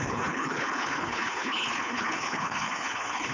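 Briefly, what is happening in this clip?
Heavy diesel engines running steadily: a Cat 320D hydraulic excavator working and dump trucks running.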